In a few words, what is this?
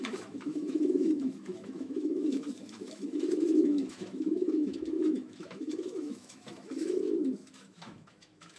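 pigeon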